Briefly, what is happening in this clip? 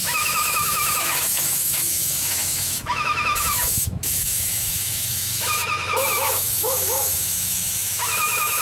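Airless paint sprayer gun hissing steadily as it sprays paint, with a low hum underneath.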